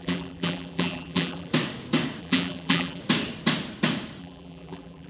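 Footsteps of the person filming, walking briskly on a concrete lane, about three steps a second; they stop about four seconds in.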